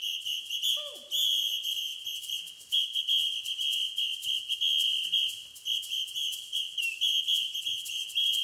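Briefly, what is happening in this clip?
A shrill whistle blown in a rhythmic samba pattern of short and longer blasts, over light clicking percussion.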